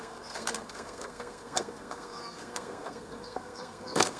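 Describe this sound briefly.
Honeybee swarm buzzing in a tree around its clustered swarm, a steady hum. Several sharp knocks and clicks stand out above it.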